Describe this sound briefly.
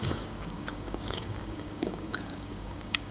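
Close-miked eating of baked lasagna.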